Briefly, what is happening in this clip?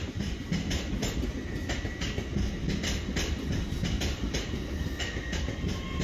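LNER Azuma train running past, its wheels clicking rapidly over rail joints and pointwork.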